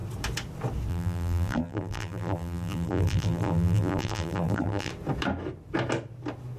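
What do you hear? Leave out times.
Hand ratchet wrench with an extension clicking in quick runs, with short pauses between runs, as it backs out the 10 mm bolts of the cowl top panel.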